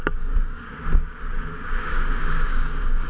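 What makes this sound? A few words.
mountain bike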